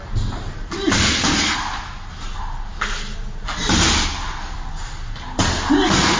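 Punches landing on a hanging heavy punching bag: about seven sharp smacks at an uneven pace, some in quick pairs.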